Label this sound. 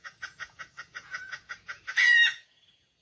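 rooster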